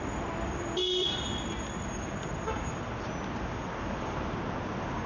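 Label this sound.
street traffic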